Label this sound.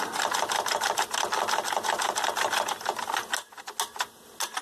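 amplifier switches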